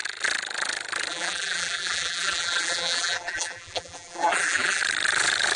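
Dry soil scraping and rustling as a hand-pushed plastic toy backhoe digs its bucket into the dirt, with one sharp click about halfway through. The scraping grows louder in the second half.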